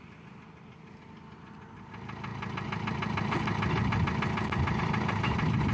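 An engine running with a fast, even ticking beat, fading in and growing louder from about one and a half seconds in, with one sharp click near the end.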